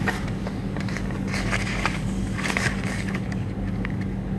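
Pages of a small paper quick start booklet being leafed through: soft rustling and light paper flicks, over a faint steady low hum.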